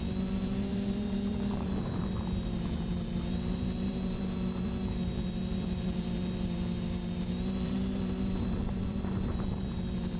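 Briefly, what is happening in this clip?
Quadcopter's electric motors and propellers whining steadily, heard close up from the camera on board.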